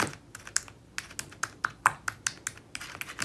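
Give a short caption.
Metal spoon tapping and scraping on a paper plate as it stirs mayonnaise: a string of quick, irregular clicks.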